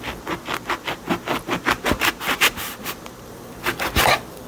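Kitchen knife sawing through the rind of a five-month-old grapefruit: a quick series of short rasping strokes, then one louder crunch about four seconds in.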